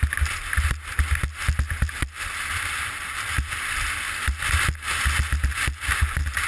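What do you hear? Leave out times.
Mountain bike descending a rough dirt and gravel trail, heard from a helmet-mounted camera: constant rattling knocks and thuds as the bike and rider are jolted, over a steady rush of tyre and wind noise.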